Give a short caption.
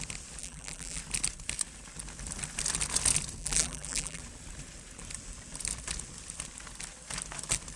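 Mountain bike riding over a dry, rocky dirt trail: tyres crunching on loose gravel and the bike rattling.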